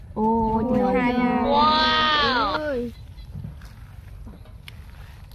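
A single drawn-out vocal call lasting nearly three seconds, starting about half a second in. It holds one pitch at first, then swoops up and back down before dying away.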